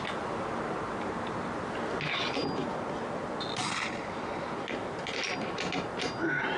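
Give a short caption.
Metallic clicks and knocks from an FX Crown PCP air rifle being handled and cycled.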